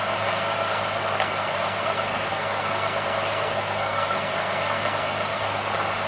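A 2005 Jeep Liberty's 3.7-litre V6 idling steadily, with a grindy, rattly noise from the alternator pulley: the alternator's bearings are bad.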